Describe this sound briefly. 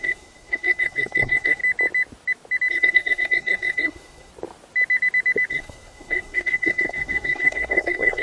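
Underwater metal detector giving its target signal.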